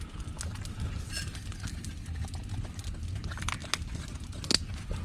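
Open wood fire crackling, with a steady low rumble and scattered sharp clicks, and a light ringing clink about one and a half seconds in from the coffee container and enamel mug being handled.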